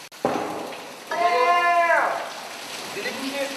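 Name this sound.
water splashing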